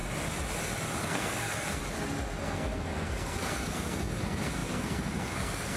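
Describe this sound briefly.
Many motorcycle engines running together as a column of motorcyclists rolls slowly past at walking pace, a dense steady rumble with engine pitches rising and falling as riders blip the throttle.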